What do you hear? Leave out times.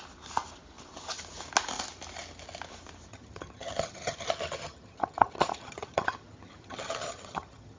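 Paper-wrapped cardboard tube of refrigerated cinnamon-roll dough being peeled and torn apart by hand: the paper and cardboard rustle and tear, with scattered light clicks and taps as the metal end caps are handled.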